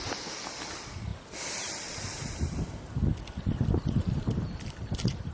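Handling noise from jacket fabric rubbing over the camera microphone. A louder rush of rubbing comes about one and a half seconds in, then irregular low thuds and knocks.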